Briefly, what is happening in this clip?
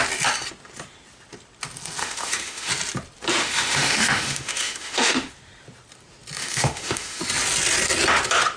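A knife cutting through a metal baking pan of set peanut butter Rice Krispies treats.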